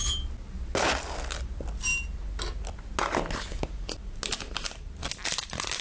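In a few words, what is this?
plastic packaging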